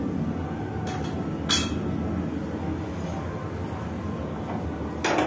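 Steady low hiss of spices frying in ghee in a nonstick kadhai on a lit gas burner, with a light clink about one and a half seconds in. Near the end come two sharp metallic knocks as the pan is gripped by its handles and shifted on the burner grate.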